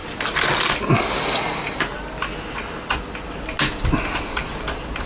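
Irregular small clicks and taps of a screwdriver and small metal parts against the metal frame of a Commodore 1571 floppy drive mechanism being taken apart.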